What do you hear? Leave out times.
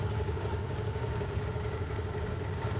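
Motorcycle engine idling steadily, a low even drone.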